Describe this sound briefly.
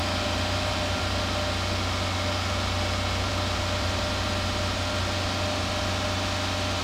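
Toyota 2SZ-FE 1.3-litre four-cylinder engine idling steadily, heard at the tailpipe just after a WAKO'S RECS intake-cleaner treatment while it burns off the cleaner.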